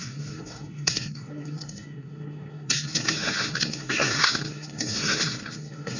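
Hands squeezing and tossing salted slices of bitter gourd in a bowl, a wet crunchy rustling of the slices. It comes once briefly about a second in, then runs densely from about three seconds in. The gourd is being rubbed with salt to draw out its bitterness.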